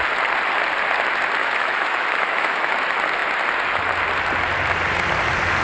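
A large audience applauding, a dense, even sound of many hands clapping at a steady level.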